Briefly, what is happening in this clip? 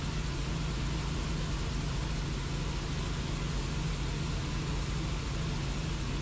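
Helicopter in flight: a loud, steady drone that stays even in pitch and level throughout.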